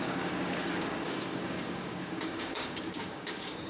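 Panch phoron seeds, a bay leaf and a dry red chilli sizzling in hot mustard oil in an aluminium pan, the seeds crackling and popping in quick sharp snaps; a spatula starts stirring near the end.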